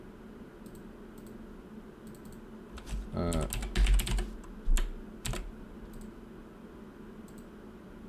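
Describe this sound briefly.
Computer keyboard typing.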